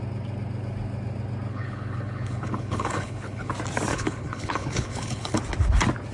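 A folded paper quick-start guide being handled and refolded, with crinkling and sharp paper crackles that start about two and a half seconds in and grow louder toward the end. A faint low hum sits underneath.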